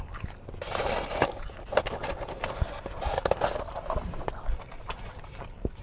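Close-miked eating sounds: chewing and biting fast food, with many small sharp crackly clicks and a denser stretch of noise about half a second in.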